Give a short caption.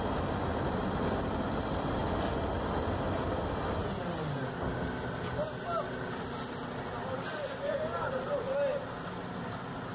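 FAUN Rotopress garbage truck standing and running.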